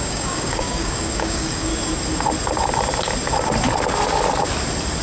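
Forest insects keeping up a steady high-pitched whine, with short bursts of rapid clicking about halfway through.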